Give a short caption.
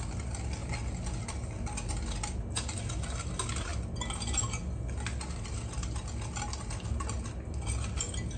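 A whisk beating wet cake batter of eggs, sugar and oil in a glass bowl, with liquid sloshing and scattered sharp clinks as it knocks against the glass, over a steady low hum.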